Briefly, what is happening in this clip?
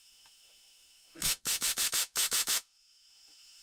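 Rapid-fire pneumatic air cannon: a half-inch 12 V solenoid valve dumping a reservoir tank of compressed air in sharp blasts.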